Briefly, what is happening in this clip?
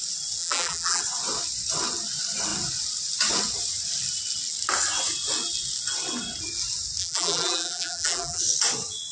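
A steel spatula scraping and knocking against a frying pan as crumbled roti pieces are stirred and tossed. There is a steady light sizzle from the pan.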